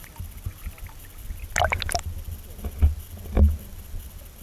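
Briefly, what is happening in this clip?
Low, muffled water rumble from a camera dipped at the waterline beside a canoe.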